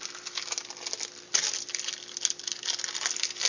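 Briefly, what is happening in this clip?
Thin plastic wrapper crinkling and crackling in irregular bursts as it is peeled off a processed cheese slice by hand, over a faint steady hum.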